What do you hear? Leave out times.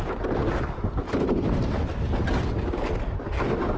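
Wind buffeting the microphone in a steady low rumble, with footsteps crunching through snow.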